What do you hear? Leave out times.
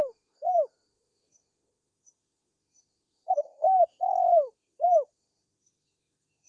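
Spotted dove (tekukur) cooing: repeated phrases of short coos, each note dipping in pitch, broken by a few pauses. It is a lure call for drawing wild spotted doves. Faint high chirping runs underneath.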